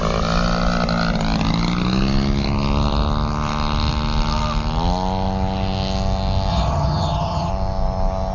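Two-stroke 100cc twin-cylinder gasoline engine (DLE 100) of a large RC Super Decathlon model plane running at speed in flight. Its note drops about 1.5 seconds in and rises again about 4.5 seconds in.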